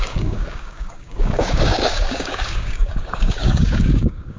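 Hooked barramundi thrashing and splashing at the surface of the water, in irregular bursts that ease off near the end, with wind noise on the microphone.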